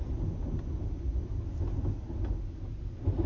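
Steady low background rumble with a few faint light taps as small paper pieces are pressed down on the craft mat by hand.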